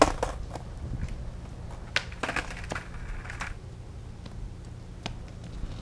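Skateboard clacks on concrete: a handful of sharp knocks of board and wheels hitting the pavement, the loudest about a quarter second in and the rest scattered over the following seconds, over a steady low rumble.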